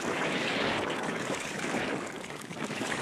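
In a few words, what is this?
wind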